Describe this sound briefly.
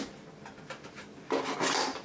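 Handling sounds of a Pokémon card tin being unpacked: irregular crinkles, rustles and clacks of the metal tin and foil booster packs, about a dozen short separate bursts.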